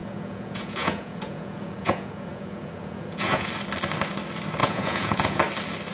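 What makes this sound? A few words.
welding arc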